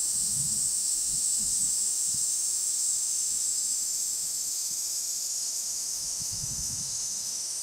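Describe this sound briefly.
Chorus of cicadas, a dense, steady, high-pitched shrill hiss.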